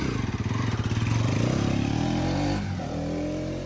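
Bajaj Pulsar NS200 single-cylinder motorcycle pulling away and accelerating. The engine note rises, drops once about three seconds in, rises again, and gets quieter near the end as the bike rides off.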